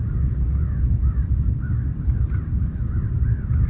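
Many birds calling repeatedly in short arched notes, several a second, over a steady low rumble.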